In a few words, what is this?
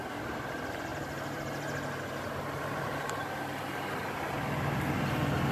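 engine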